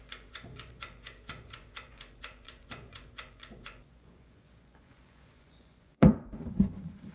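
Mechanical oven timer ticking rapidly and evenly, about five ticks a second, over the hum of the running oven; both stop together. About six seconds in, a metal baking tray is set down on a wooden table with a heavy knock, and a second knock follows half a second later.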